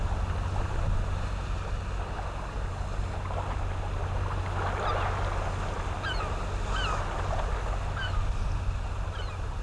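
Tidal-flat ambience: a steady low wind rumble on the microphone with a fine crackling and clicking. From about halfway, a bird gives several short, falling calls.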